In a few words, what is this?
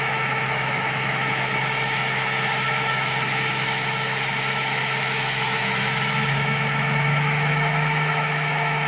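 crane engine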